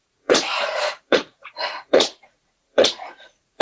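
A woman's short, forceful exhalations with exercise effort: about six sharp breaths at irregular spacing, the first, about half a second in, the longest.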